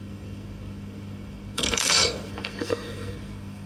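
A sudden, loud clatter about two seconds in, then a few light clicks. Hard phone parts are being handled at the bench as the replacement screen is fitted back into the Samsung 3510's housing.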